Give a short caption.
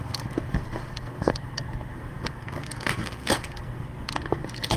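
Plastic packaging crinkling and rustling as bike pedals are unwrapped by hand, with irregular sharp clicks and knocks from the wrapping and box being handled.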